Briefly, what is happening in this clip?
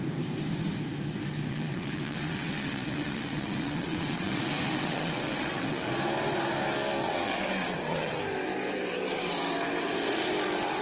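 A pack of dirt-track modified race cars running hard around the oval, their engines loud throughout.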